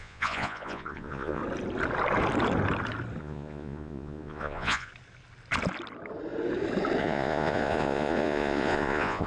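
Seawater gurgling and splashing over a small camera riding at the ocean surface as it dips under and breaks out of the waves. Sharp splash hits come about half a second in and around four and a half and five and a half seconds in, then a long rushing wash, the loudest part, cuts off suddenly near the end.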